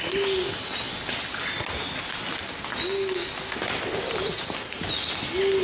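Wild birds calling: one low cooing note repeated three times, about two and a half seconds apart, among other birds' higher chirping calls.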